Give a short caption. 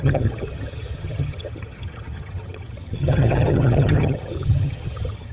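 Scuba regulator breathing underwater.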